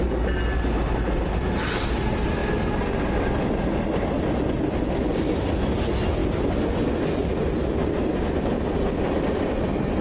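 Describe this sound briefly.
Long CN freight train passing close by.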